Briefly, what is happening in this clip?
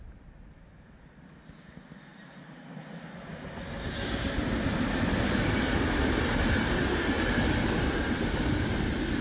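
Passenger train of red-and-white coaches crossing a masonry arch railway bridge overhead.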